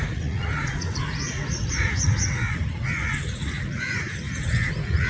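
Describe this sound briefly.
Crows cawing repeatedly in bouts of harsh calls with short lulls between, over a steady low background rumble.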